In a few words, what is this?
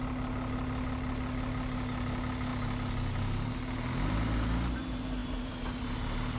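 dump truck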